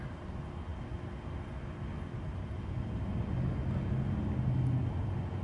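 Low hum of a motor vehicle engine, growing louder in the second half.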